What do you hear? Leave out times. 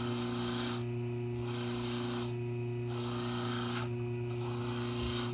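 Bench-mounted electric grinder's motor running with a steady hum while a black keychain wheel is held against its grinding drum.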